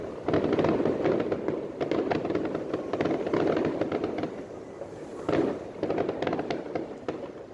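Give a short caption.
Aerial fireworks display.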